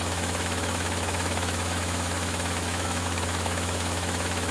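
Helicopter in flight: a steady, deep droning hum with a constant hiss over it, unchanging throughout.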